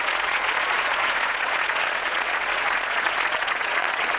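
Audience applauding: a steady, dense clatter of many hands clapping.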